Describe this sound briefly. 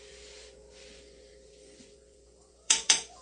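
Metal pots and cooking utensils knocking on a stove: a few light clinks.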